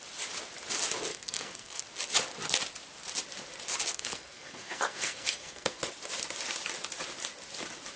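Crinkling and rustling of plastic-covered cardboard and fabric as stiff cardboard panels are pushed down between the fabric layers of a sewn bag. The sound comes in many short, irregular scrapes and crackles.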